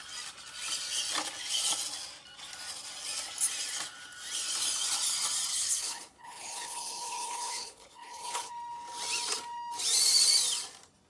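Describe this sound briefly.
Electric motor and gearbox of a 1/16 scale WPL RC truck whining as it drives in stop-and-start bursts, the whine rising and falling in pitch with its speed.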